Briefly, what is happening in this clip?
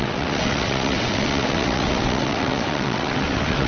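Strong wind buffeting the microphone over ocean surf breaking on the beach: a steady, rushing noise, heaviest in the low rumble.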